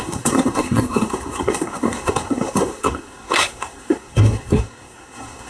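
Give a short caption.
Plastic blender base being handled, closed up, turned over and set down on a table: scattered clicks, knocks and dull thumps of the plastic housing.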